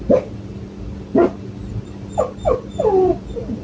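An animal whining faintly in about six short calls, several of them sliding down in pitch, over a faint steady low hum.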